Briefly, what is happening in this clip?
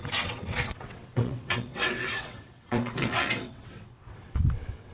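Ratchet wrench clicking in quick runs as bolts are tightened, with short pauses between runs.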